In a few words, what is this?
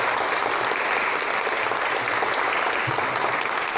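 audience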